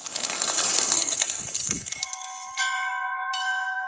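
Pigeons' wings flapping as the flock takes off. Then a large hanging temple bell is struck twice by its clapper, less than a second apart, and rings on with several steady tones.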